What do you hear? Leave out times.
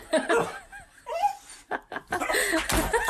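A dog barking, with short cries that slide in pitch.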